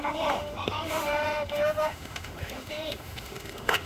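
Players' voices on a baseball field calling out in long, drawn-out shouts for about three seconds, with one sharp knock near the end.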